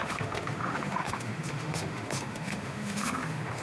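Tomato plants being picked by hand: irregular clicks and snaps of stems breaking, leaves rustling and fruit knocking into a plastic tub, with a few brief squeaky blips. The sound cuts off suddenly just before the end.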